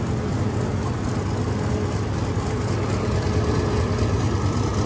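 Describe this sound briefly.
Hino F21C V8 diesel engine of a paddy-field mud tractor running steadily, a deep continuous drone at constant speed.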